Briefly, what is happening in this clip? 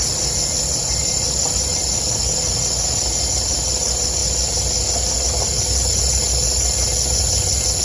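Chorus of tropical forest insects making a steady, high-pitched trilling drone.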